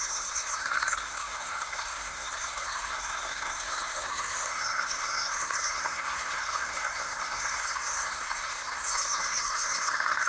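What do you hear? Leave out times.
A nature-sounds background of birdsong over a steady watery hiss.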